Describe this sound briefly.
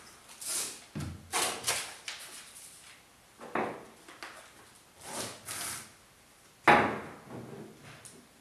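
Unpacking and handling sounds: plastic wrapping crinkling and small welding accessories being picked up and set down on a metal-topped workbench, in irregular bursts.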